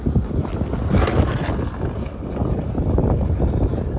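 Skateboard wheels rolling on concrete with a continuous rough low rumble, mixed with wind buffeting the microphone, and a sharper knock near the end.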